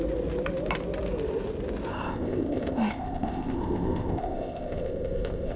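A soft, long-held tone that slowly wavers up and down in pitch without a break, under a couple of quiet spoken words.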